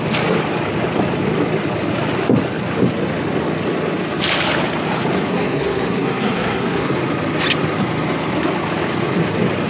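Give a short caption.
Steady low rumble of a small boat on the water.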